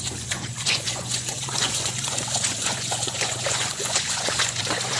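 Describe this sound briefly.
Cattle and the person leading them wading through shallow floodwater, hooves and feet splashing and sloshing in a run of irregular steps.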